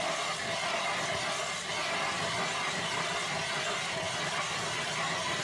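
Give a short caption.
Hand-cranked ice auger drilling into lake ice, its blades scraping and shaving the ice in a steady, continuous grind.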